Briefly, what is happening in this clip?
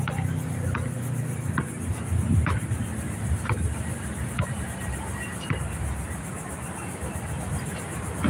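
Basketball bouncing on an outdoor asphalt court as it is dribbled.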